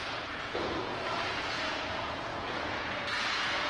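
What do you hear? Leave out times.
Ice hockey game ambience in a rink: a steady wash of noise from play on the ice, with faint, indistinct shouts.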